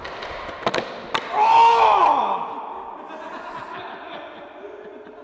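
Skateboard wheels rolling on a concrete floor, then two sharp board impacts about half a second in, followed by a loud cry that falls in pitch as the trick goes wrong and the skater is hurt. Faint voices and echo trail off afterwards.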